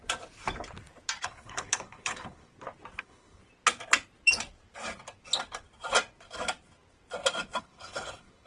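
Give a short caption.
Irregular metallic clicks, taps and rattles of a coil-over shock, its mounting bracket and screws being handled and fitted by hand.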